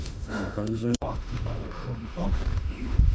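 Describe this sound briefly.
Indistinct voices in short snatches, with knocks and rumbling from the action camera being moved about.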